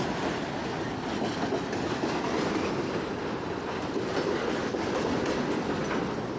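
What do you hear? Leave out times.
Freight train of boxcars rolling past close by: a steady rumble with the clickety-clack of the wheels over rail joints and scattered short knocks.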